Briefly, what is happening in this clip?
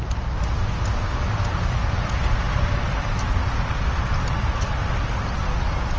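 Steady noise with a low rumble and scattered sharp ticks, from a tin-can wood-gas stove burning wood pellets in light rain.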